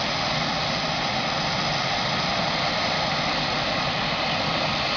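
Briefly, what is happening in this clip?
Military fast-jet engines running steadily on the runway: a loud, even jet roar with a faint steady whine in it that holds at the same level throughout.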